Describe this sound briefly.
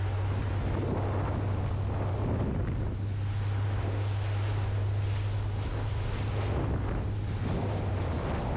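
Boat running at speed over choppy sea: a steady low engine hum under wind buffeting the microphone.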